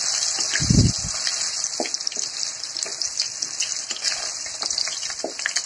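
Cubed potatoes sizzling in hot mustard oil in a metal kadhai, with a steady frying hiss. A spatula scrapes and taps against the pan as they are stirred, and there is a dull thump about half a second in.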